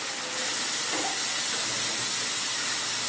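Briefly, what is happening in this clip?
Chicken and masala frying in a pressure-cooker pan: a constant, even sizzle, with a couple of faint pops.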